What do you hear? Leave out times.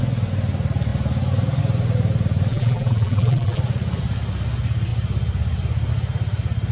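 A motor engine running steadily nearby, a low rumble with a fast even pulse.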